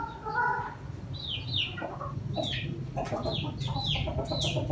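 Chickens in a coop calling: a string of short, high peeps that fall in pitch, coming about every half second, with lower clucks in between.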